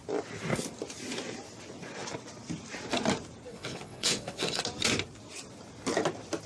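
A few sharp clicks and knocks, the loudest three about three, four and five seconds in, with fainter rustling and tapping between.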